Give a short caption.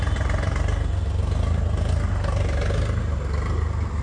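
Heavy diesel machine's engine running steadily with a low rumble.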